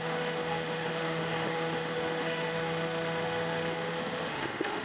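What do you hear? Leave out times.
Sport bike engine running at steady road speed, with wind rushing past.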